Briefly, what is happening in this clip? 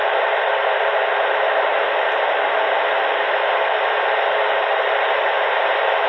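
Uniden BC125AT scanner stopped on a narrowband FM transmission on 421.25 MHz carrying a 179.9 Hz CTCSS tone, playing a steady hiss-like signal with no speech.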